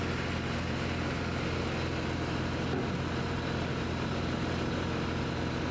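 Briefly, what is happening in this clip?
John Deere 250 skid steer's diesel engine running steadily while the machine drives and works its loader bucket.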